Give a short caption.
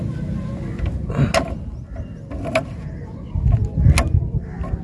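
Steel coil spring clinking against a steel post and base plate as it is worked down over the post of a batting drive stand: a handful of sharp, separate metallic clicks.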